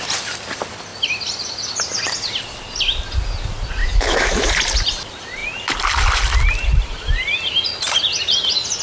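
Songbirds singing in the background, while water splashes and sloshes about four seconds in and again about six seconds in as a hand-held largemouth bass is let go into a creek. A sharp tick follows about eight seconds in.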